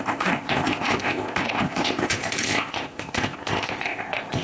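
Toy balls rolling and clattering down a marble run of wavy plastic and wooden track, a rapid, irregular run of small clicks and knocks, with a ball dropping into a toy truck's bed.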